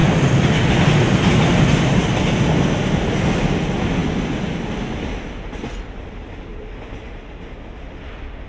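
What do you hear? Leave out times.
Freight train passing, wheels rolling and clattering on the rails.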